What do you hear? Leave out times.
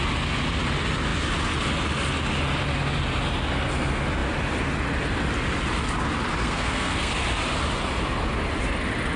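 Steady road traffic noise from cars running along a multi-lane street, a continuous low rumble and hiss of engines and tyres.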